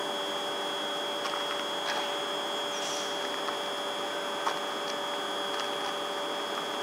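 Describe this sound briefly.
Class 450 Desiro electric multiple unit standing at the platform, its onboard electrical equipment giving a faint, steady hum with a high whine held on one note. A few tiny clicks.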